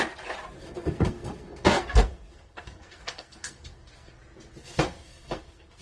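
Scattered household knocks and clicks, like cupboard or door handling in a small kitchen, with the sharpest ones about one second, two seconds and five seconds in.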